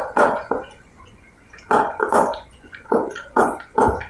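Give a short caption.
Labrador eating cooked rice from a stainless steel bowl.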